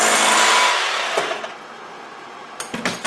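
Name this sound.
hammer drill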